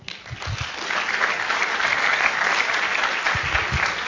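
Audience applauding in a large hall. The clapping builds about a second in and then holds steady, with a few low thumps underneath.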